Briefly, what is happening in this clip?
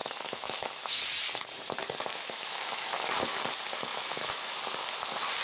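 Wood ear fungus and climbing wattle leaves frying in oil in a steel pan while being stirred: a steady crackling sizzle with many sharp pops.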